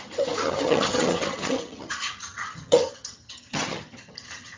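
Kitchenware clattering and rattling while a set of measuring cups is fetched, dense for the first couple of seconds. Then come a few sharp knocks, about three and four seconds in.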